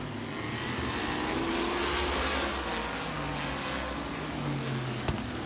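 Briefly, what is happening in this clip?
Winged super sprint cars racing around a short paved oval. Their engines rise in pitch on the straights and fall back into the turns, and the pack swells past several times.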